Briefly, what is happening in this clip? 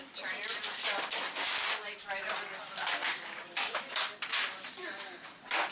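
A run of sharp clicks and knocks with bouts of rustling.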